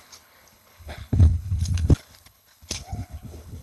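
Handling noise as a plastic water jug is picked up: low rustling and knocking with a couple of sharp clicks, between about one and two seconds in. Near the end there is a faint, thin drawn-out tone.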